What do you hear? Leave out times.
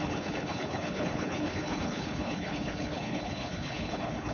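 Clutch facing weaving machine running.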